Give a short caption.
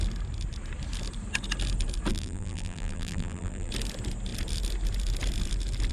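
Mountain bike rolling over a dirt trail, heard from a camera on the bike or rider: a steady low rumble of wind and tyre noise on the microphone, with scattered rattles and clicks from the bike.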